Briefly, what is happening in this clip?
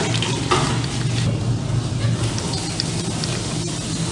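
Live crabs scrabbling and clicking in a pot as they are prodded with a knife and a metal tool.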